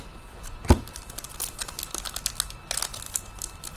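Foil trading-card pack wrapper crinkling as cards are handled, with two sharp taps in the first second and light crackling after that.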